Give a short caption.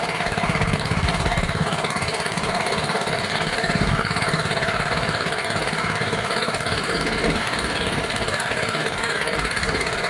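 Honda FJ500 DLX tiller's small single-cylinder four-stroke engine running steadily under load as its spring tines churn through soil.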